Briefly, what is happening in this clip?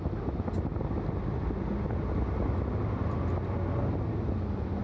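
Heavy truck's engine and road noise heard inside the cab: a steady low rumble as the truck pulls away and drives on, the engine's pitch shifting a few times along the way.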